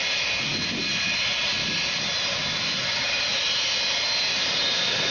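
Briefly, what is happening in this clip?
Boeing 727-200 freighter's three Pratt & Whitney JT8D turbofan engines running at taxi power.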